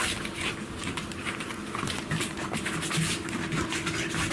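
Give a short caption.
A Pembroke Welsh corgi and a cat play-fighting.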